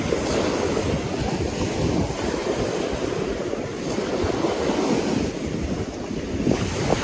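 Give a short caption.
Small waves breaking and washing up on a sandy beach, the surf swelling and easing several times, with wind buffeting the microphone.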